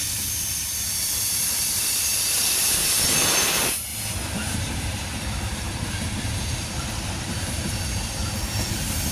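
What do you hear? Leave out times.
Freight train hopper cars rolling past close by: steel wheels rumbling and clacking on the rail, with a thin high wheel squeal over the top.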